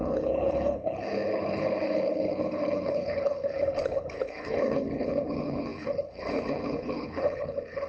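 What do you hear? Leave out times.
Yamaha Ténéré 700's 689cc CP2 parallel-twin engine running at low speed on a gravel track.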